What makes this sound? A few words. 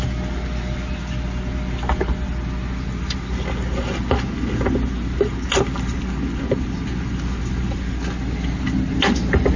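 turtle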